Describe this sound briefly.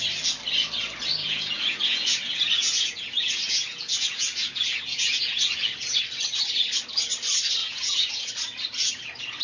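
A flock of budgerigars chattering and warbling without a break, a dense mix of quick chirps, trills and squawks.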